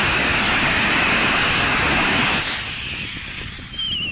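Small rocket engine with a bell nozzle firing on a test stand, about 100 kg of thrust, a steady hissing rush that cuts off a little under two and a half seconds in as the engine shuts down. A brief high chirp follows about three and a half seconds in.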